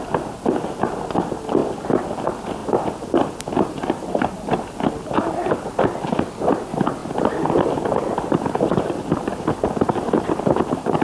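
Footsteps of a group of children running on a road: a steady stream of quick, uneven footfalls, several a second.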